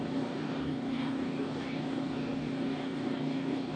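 Electric air blower of an inflatable bounce-house ring running with a steady hum.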